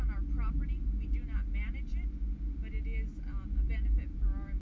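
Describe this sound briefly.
Steady low rumble of a car being driven, heard from inside the cabin.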